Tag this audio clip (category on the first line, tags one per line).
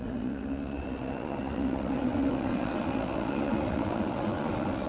Sound effects > Vehicles
city
public-transport
tram